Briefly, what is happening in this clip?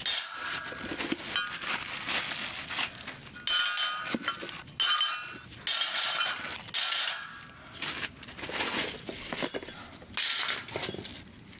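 Metal barbecue grill parts clinking and clattering as they are pulled from their packaging and set down, with a few pieces ringing briefly, and plastic wrap crinkling between the knocks.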